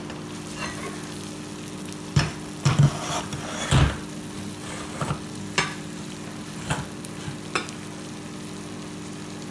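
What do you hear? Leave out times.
Freshly baked cheese-topped casserole sizzling softly over a steady low hum. A few sharp knocks and clinks.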